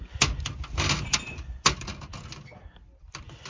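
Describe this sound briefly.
Small scissors snipping a car grille mesh: a string of irregular sharp snips and clicks with light rattling of the mesh between them.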